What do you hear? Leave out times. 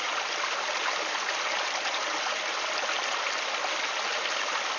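Small stream splashing steadily over a low step of mossy rocks into a shallow pool: a continuous, even rush of water, light in the bass.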